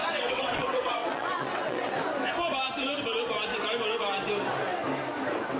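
Speech: a man talking steadily into a handheld microphone through a sound system, with other voices chattering behind.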